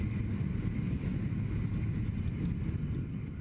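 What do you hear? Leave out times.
Two-stroke Kawasaki KX motocross bike's engine revving up and falling back over and over as it is ridden hard around a dirt track, heard on board from the rider's helmet.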